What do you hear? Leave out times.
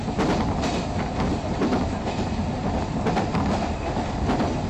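Running noise of a Fukui Railway Fukubu Line train at speed, heard from on board: a steady, loud rumble of wheels on the rails with irregular clicks.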